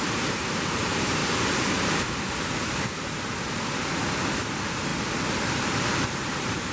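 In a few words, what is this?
waterfall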